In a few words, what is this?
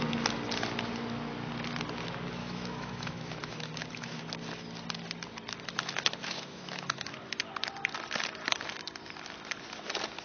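plastic bag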